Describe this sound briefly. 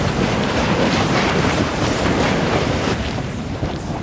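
Molten lava churning and surging in an active lava lake.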